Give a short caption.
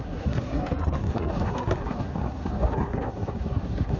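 Steam-hauled train behind No. 24 Calbourne, an LSWR O2 class tank engine, heard from the train itself: a loud, steady running noise of the train on the rails.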